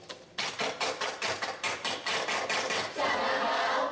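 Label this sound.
percussion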